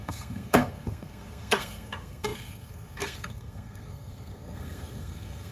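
A spatula scraping and knocking against a carbon steel wok several times as chicken pieces are stirred, with the two loudest knocks about a half and one and a half seconds in, over a steady low sizzle of the chicken frying.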